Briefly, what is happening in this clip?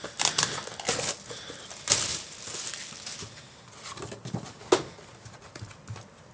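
Trading-card pack wrappers being torn open and crinkled, with cards being handled, heard as a few faint, short bursts of tearing and rustling.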